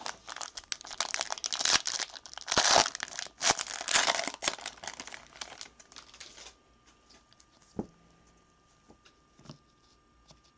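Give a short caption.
A trading-card pack wrapper being torn and crinkled open by gloved hands, with a few sharp knocks along the way.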